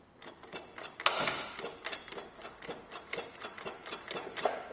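Mercruiser 302 V8 marine engine turned over by hand with a long-handled wrench on the crankshaft bolt: irregular clicking and a crunchy grinding, loudest about a second in, as it turns only stiffly. The stiffness is the sign of a partly seized engine, which the owner wonders may be frozen output drive bearings.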